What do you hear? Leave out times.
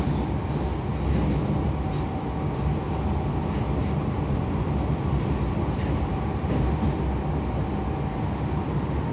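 Osaka Metro 22 series subway car running at speed through a tunnel, heard from inside the car. A steady, loud rumble of wheels and running gear carries a faint whine and a few sharp rail clicks. It is a refurbished car with a notably loud running sound.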